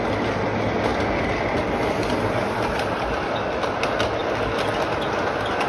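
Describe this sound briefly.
Model train running on its track: a steady rumble of the motor and wheels, with many small clicks as the wheels pass over the rail joints.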